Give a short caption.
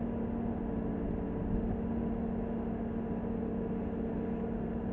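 Komatsu PC200-6 excavator's diesel engine running steadily under hydraulic load while it digs and swings to load a dump truck.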